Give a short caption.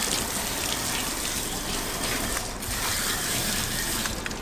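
Garden-hose spray nozzle hissing out water in three bursts that start and stop sharply. A few sharp knocks come between the bursts as tools are set down on the wooden board.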